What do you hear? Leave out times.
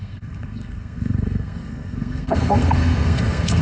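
Chickens clucking.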